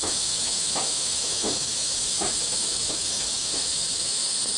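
Steady high hiss of a burning gas soldering iron's flame, with a few faint taps.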